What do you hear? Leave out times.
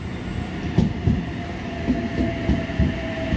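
NSW TrainLink OSCAR (H set) double-deck electric train arriving at the platform.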